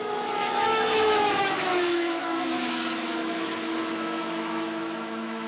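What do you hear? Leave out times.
Lola T92/10 Group C car's Judd GV10 3.5-litre naturally aspirated V10 at racing speed, its revs climbing and dropping as it runs through the gears.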